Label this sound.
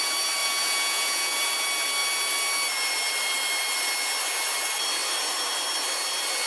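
power tool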